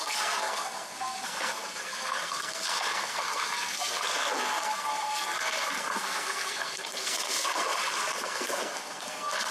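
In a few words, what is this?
water splashing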